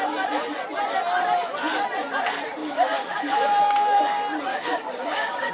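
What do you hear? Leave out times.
A congregation praying aloud all at once, many voices overlapping in a steady loud babble.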